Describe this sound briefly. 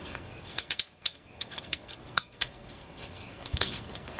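Irregular small clicks and taps of metal and plastic parts being handled and fitted in a Technics SL-1900 turntable's tonearm base.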